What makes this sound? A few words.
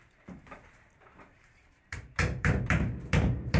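knocking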